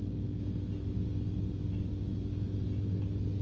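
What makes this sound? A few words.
glassware clink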